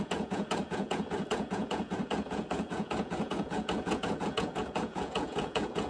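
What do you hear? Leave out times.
Brother PE800 embroidery machine stitching a design.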